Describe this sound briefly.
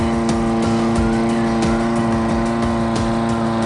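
Briggs & Stratton single-cylinder lawnmower engine running at a steady speed on test after a bent-crankshaft repair; the mower no longer shakes.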